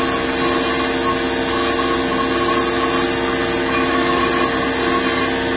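Small electric motor of a rotating display turntable running, a steady hum made of several held tones, with a higher whine that swells and fades about once a second.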